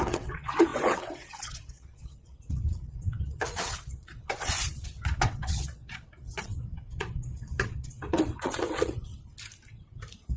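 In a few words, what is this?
water bucket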